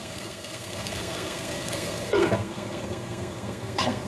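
Hot coal hissing and sizzling in a small foil cup where drops of oil have just been put on it to smoke the chicken. A metal pot lid clanks down onto the pot a little past halfway, with a lighter knock near the end.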